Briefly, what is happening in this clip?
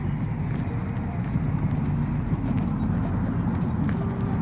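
A chestnut horse's hooves beating on dirt and grass as it canters, over a steady low rumble.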